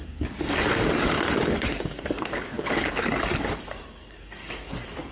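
Rustling and crinkling close to the microphone, with a few sharp clicks, in two spells: a loud one about half a second in and a weaker one about two and a half seconds in, from a person moving and handling things on a debris-strewn floor.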